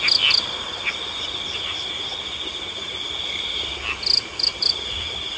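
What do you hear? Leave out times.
Night chorus of crickets trilling steadily, with frogs calling now and then.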